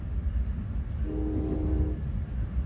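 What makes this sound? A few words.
train horn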